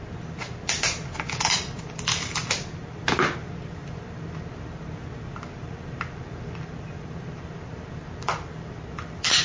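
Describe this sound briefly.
Crab-leg shells being cracked and snipped open by hand and with kitchen scissors.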